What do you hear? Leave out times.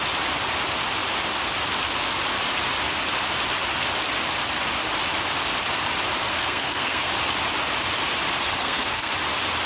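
Heavy rain pouring steadily onto a wet paved road, a dense, even hiss of drops splashing.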